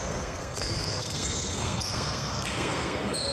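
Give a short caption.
Basketball game in a gym hall: sneakers squeaking on the court floor in many short, high-pitched chirps, with the ball bouncing and players calling out, all echoing in the hall.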